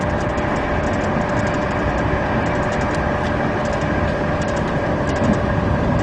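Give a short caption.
Passenger train running at speed, heard from inside the carriage: a steady rumble of wheels on the rails with a constant tone over it and light, rapid clicking.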